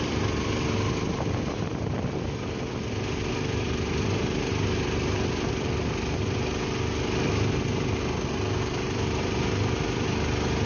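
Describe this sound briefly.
Engine of a small river boat running steadily while under way: an even engine drone over a constant hiss.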